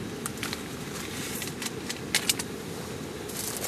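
Scattered light clicks and taps, then a denser patch of rustling and crinkling near the end, over steady low background noise.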